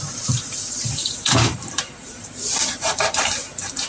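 Kitchen knife scraping along a whole raw tilapia on a wooden cutting board: a few short scraping strokes, the loudest and sharpest about one and a half seconds in.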